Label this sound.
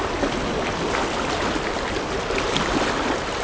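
lake water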